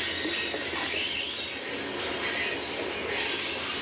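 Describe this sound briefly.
Loaded open-top coal cars of a long freight train rolling past: steel wheels running on the rail in a continuous heavy rumble and rattle. A thin high-pitched wheel squeal comes and goes.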